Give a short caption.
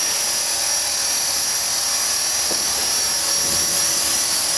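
Small electric RC helicopter's motor and rotor spinning up with a rising whine, running at a steady high pitch.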